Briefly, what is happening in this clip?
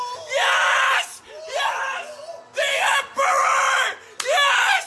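Excited male screaming.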